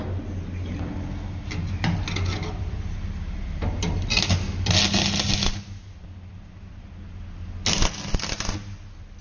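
Stick (shielded metal arc) welding: short bursts of arc crackle and hiss as tack welds are struck on a steel butt joint, one around five seconds in and another around eight seconds in, over a steady low hum. In the first seconds the steel plates clink as they are set in place.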